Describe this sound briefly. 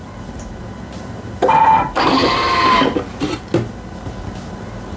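Bimby (Thermomix) TM6 food processor: light plastic clicks from its selector knob.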